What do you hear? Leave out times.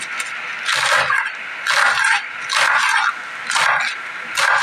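Kitchen knife chopping pechay (bok choy) leaves on a wooden cutting board.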